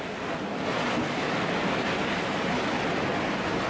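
Open sea: a steady rush of waves, swelling a little between one and three seconds in.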